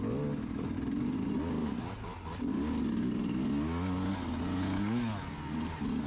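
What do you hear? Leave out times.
Enduro dirt bike engine revving up and down over and over as the throttle is opened and shut, heard from on the bike.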